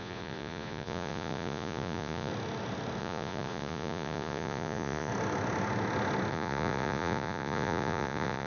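A fire engine idling steadily, with a faint steady whine coming in about halfway through.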